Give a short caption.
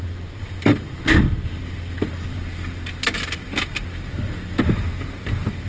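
Gondola lift cabin in its station: a low steady hum under scattered knocks and clatter of ski poles, boots and skis as skiers climb out onto the platform grating.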